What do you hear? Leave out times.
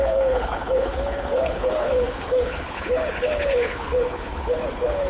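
A pigeon cooing over and over in short groups of notes, over a low steady rumble, with a few sharp clicks.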